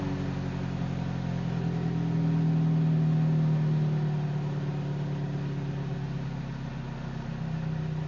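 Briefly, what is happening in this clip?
2017 Subaru BRZ's flat-four engine idling after a cold start, heard at the tips of its Corsa cat-back exhaust.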